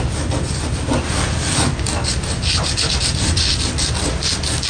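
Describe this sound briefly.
Felt-tip pen scratching on watercolour paper in many short, quick strokes, faint, as curly fur is drawn in.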